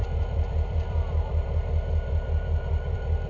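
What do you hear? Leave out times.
Diesel locomotive engine idling.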